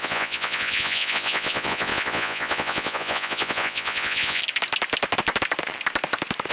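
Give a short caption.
Japanese house bat (Pipistrellus abramus) echolocation calls made audible.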